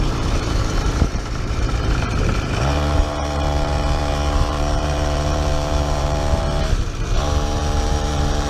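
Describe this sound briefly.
50cc two-stroke pocket bike engine driving a motorized bicycle, running hard under load.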